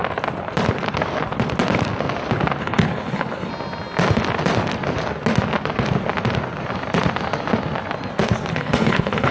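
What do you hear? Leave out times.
Aerial fireworks shells bursting in a display.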